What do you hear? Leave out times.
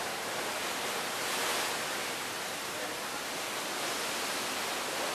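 Wind and sea rushing past a cruise ship under way on the open ocean: a steady, even hiss that swells a little a couple of times.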